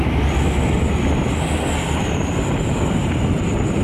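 Dump trucks' diesel engines running in close traffic, with road noise: a loud, steady low rumble and a thin high whine above it.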